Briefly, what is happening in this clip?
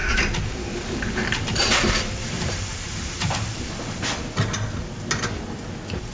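Water bubbling at the boil in a glass pot while dry soba noodles are put in and worked down with wooden chopsticks, giving a run of clinks, knocks and rustles against the pot.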